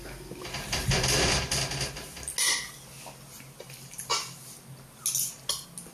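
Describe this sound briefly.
Metal spoon clinking against a glass baking dish while eating, about five sharp separate clinks, with softer eating noises between them.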